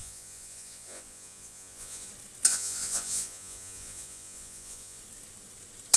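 A masala of onions, nut pastes and yogurt frying quietly in a metal kadai, with a louder burst of sizzling and scraping about two and a half seconds in as boiled chicken pieces go into the pan. A brief sharp knock near the end.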